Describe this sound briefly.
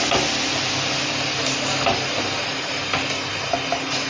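Kitchen knife slicing a chilled cookie dough log on a plastic cutting board: a scattered series of short clicks and taps as the blade comes down on the board.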